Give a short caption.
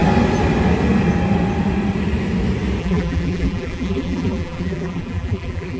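Double-deck regional electric train (Trenitalia Rock) approaching and running past close by.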